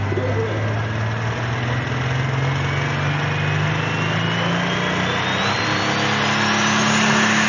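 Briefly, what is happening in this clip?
Pro stock pulling tractor's turbocharged diesel engine revving up under the load of the sled.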